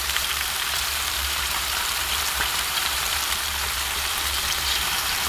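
Raw meat frying in a pan on a wood stove: a steady sizzle with small crackles, cutting off suddenly near the end.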